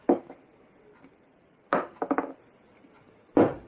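Three knocks on a bar counter as an aluminium beer can and pint glasses are set down and moved. The last knock, near the end, is the loudest.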